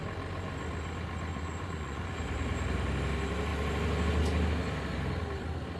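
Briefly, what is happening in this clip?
A 1999 NovaBus RTS transit bus's Cummins ISC diesel engine and ZF Ecomat automatic transmission running, heard from on board the bus.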